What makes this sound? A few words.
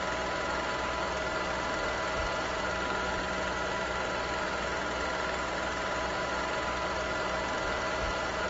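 film projector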